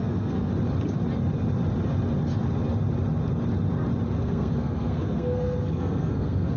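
Jet airliner's engines at takeoff power during the takeoff roll, heard inside the cabin as a loud, steady, low rumble.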